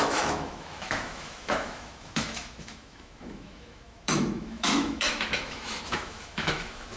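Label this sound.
footsteps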